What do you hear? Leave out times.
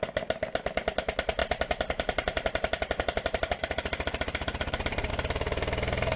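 3D-printed single-cylinder VTEC engine model running on compressed air with VTEC off, driving an inertia-dyno flywheel.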